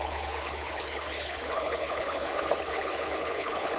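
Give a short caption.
Shallow creek water trickling over rocks, with the electric motors and gears of RC crawler trucks whining as they climb the rocks, rising and falling with the throttle.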